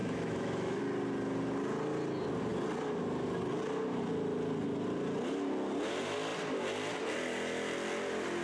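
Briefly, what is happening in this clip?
LS V8 engine of a lifted Chevy Silverado mud truck on giant tires, revving hard as it churns through a mud pit, with the spray of slung mud.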